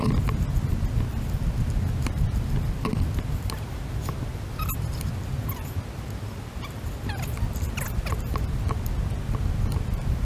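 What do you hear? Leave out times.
Footsteps crunching on a dirt and gravel trail over a low steady rumble.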